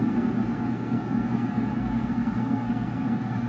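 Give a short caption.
Fireworks going off.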